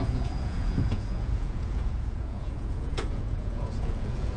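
A1 class tram running along street track, heard from inside its rear cab: a steady low rumble of the running gear, with a sharp click about three seconds in.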